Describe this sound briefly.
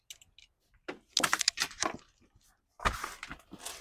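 Rustling and scraping of a person crawling under a truck on a sheet of cardboard, in several spells with quiet gaps, with some handling noise from tools.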